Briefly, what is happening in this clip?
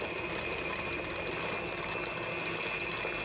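KitchenAid Professional stand mixer running steadily as it kneads brioche dough in its steel bowl, the motor giving a constant, even whine.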